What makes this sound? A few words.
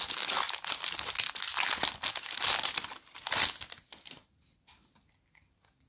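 card pack wrapper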